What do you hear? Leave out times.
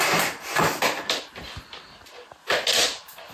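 Rustling and a few sharp knocks and clicks as a vacuum cleaner's power cord is pulled out and handled, with the vacuum's motor not running.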